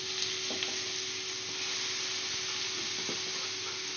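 Grated carrot sizzling in hot ghee in a non-stick kadai as it is tipped in: a steady frying hiss with a few faint small crackles.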